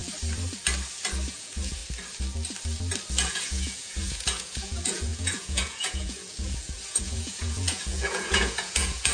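Sliced eggplant and green pepper sizzling in a stainless steel frying pan on high heat, with a metal fork clicking and scraping against the pan as they are stirred. The stirring stops just before the end.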